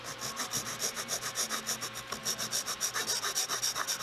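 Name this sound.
hand file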